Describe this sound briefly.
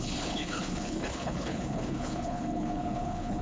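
Solaris Urbino 12 city bus heard from inside the passenger cabin, its 9.2-litre DAF PR183S3 diesel running as the bus drives.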